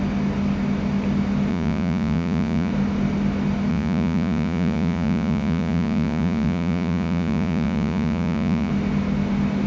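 A steady machine hum with a constant low drone, even throughout, with no hammer blows or knocks.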